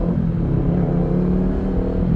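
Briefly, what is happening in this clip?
Kawasaki Ninja 400 and Ninja ZX-10R motorcycles ridden together: engine notes rising and falling through acceleration and gear changes, over wind rush on a helmet-mounted microphone.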